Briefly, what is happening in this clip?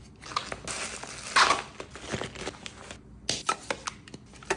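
Close-up packing sounds: hands handling fabric packing cubes and toiletry bags, with irregular sharp knocks, clicks and scrapes as small plastic bottles and jars are picked up and set down, between softer rustling of the fabric.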